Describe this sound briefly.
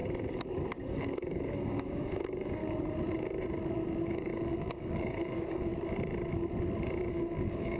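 Riding noise from a bicycle-mounted camera moving at speed.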